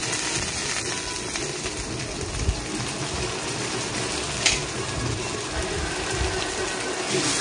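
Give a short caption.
Chopped onions, green chillies and curry leaves sizzling in oil in a steel kadai while ginger-garlic paste is stirred in with a ladle.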